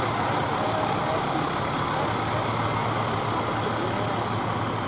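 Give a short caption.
Heavy fire rescue truck's diesel engine running steadily as the truck rolls slowly past, its sound easing off slightly as it moves away. Other parade vehicles are idling in behind it.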